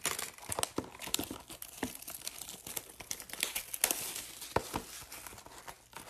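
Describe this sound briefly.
Plastic shrink-wrap being slit and torn and cardboard rustling as a sealed trading-card hobby box is cut open and handled.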